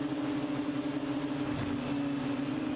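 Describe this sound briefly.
TBS Discovery quadcopter's electric motors and propellers humming steadily in flight, heard up close from the craft itself.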